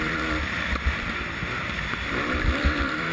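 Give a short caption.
2007 Suzuki RM-Z450's single-cylinder four-stroke engine revving up and dropping back again and again while being ridden hard, heard from a helmet camera, with a steady rushing noise and scattered low thumps.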